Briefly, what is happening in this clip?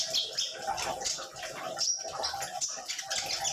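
Caged male sunbird (konin) singing: repeated bursts of fast, high-pitched twittering.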